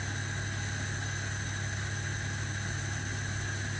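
Steady low hum with an even hiss over it: constant kitchen background noise around a gas hob with two burners lit, with no clear sound of the stirring.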